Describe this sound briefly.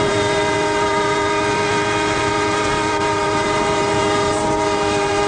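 Train running at speed, heard from the locomotive cab as a steady rumble and rattle.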